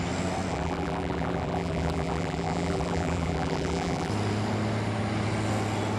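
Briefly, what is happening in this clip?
International 1256 Turbo tractor's six-cylinder turbo-diesel engine running hard and steady under load as it pulls a weight-transfer sled.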